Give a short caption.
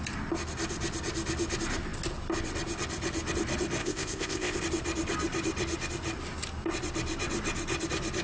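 Coloured pencil rubbing and scratching on drawing paper in continuous shading strokes.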